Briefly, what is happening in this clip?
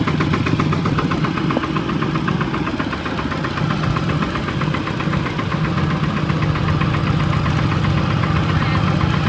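Single-cylinder diesel engine of a Kubota two-wheel walking tractor running steadily, with a fast, even knocking beat.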